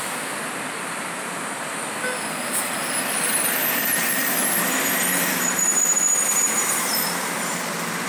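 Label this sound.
bus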